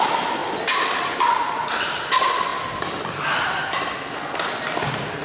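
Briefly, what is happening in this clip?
Pickleball paddles striking a hard plastic pickleball: a string of sharp, hollow pops, each ringing briefly and echoing around a large gymnasium.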